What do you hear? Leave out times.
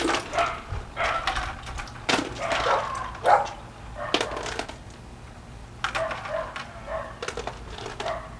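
Ice water poured from a bowl over a person again and again, splashing in repeated short bursts, amid many brief high yelps and whimpers.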